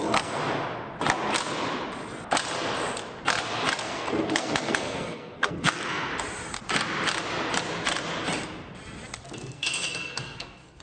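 Impact wrench hammering in repeated bursts of rapid rattling, loosening the bolts that hold the auger's motor and gearbox. The last two bursts carry a high metallic ring.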